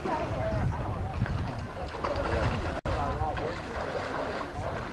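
Wind buffeting the camcorder microphone in an uneven low rumble, under indistinct voices; the sound cuts out for an instant about two and a half seconds in.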